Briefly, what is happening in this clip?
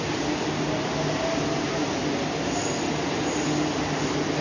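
Electric express train running past along the platform: a steady rumble of wheels and running gear with a low hum.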